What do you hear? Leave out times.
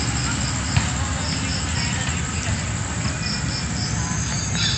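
Insects calling at dusk.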